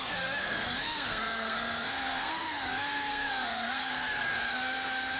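GEPRC Cinelog 35 FPV drone's brushless motors and propellers buzzing loudly as heard from the onboard camera, the pitch rising and falling with the throttle. Near the end the buzz cuts off suddenly with a short knock as the drone crashes into the ground.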